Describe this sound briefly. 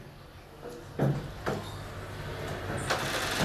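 DEVE hydraulic elevator with its doors shut: a series of clunks and thuds from the doors and car over a low steady hum as the car gets ready to rise.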